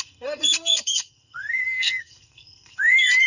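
Common myna calling: sharp chirps and short rising whistles, then a long steady whistle held for over a second near the end.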